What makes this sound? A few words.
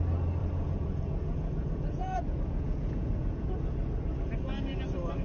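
ship engine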